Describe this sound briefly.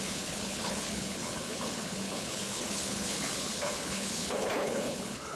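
Water spraying and splashing over cooked noodles in a plastic colander as gloved hands rinse and squeeze them.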